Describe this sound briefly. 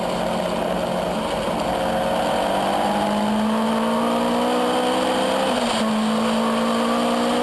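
Caterham R400's four-cylinder engine running hard on track, heard from the cockpit. Its pitch climbs slowly through each gear and drops or jumps at gear changes several times.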